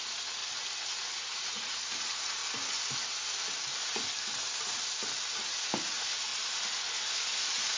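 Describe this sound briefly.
Chopped tomatoes sizzling in oil in a nonstick frying pan.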